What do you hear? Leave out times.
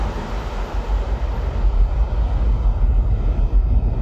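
EP09 electric locomotive hauling a train of Intercity passenger coaches passing through the station without stopping.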